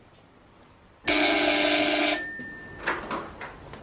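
Electric doorbell ringing once for about a second, with a faint ringing tail after it stops, followed by a few soft clicks near the end.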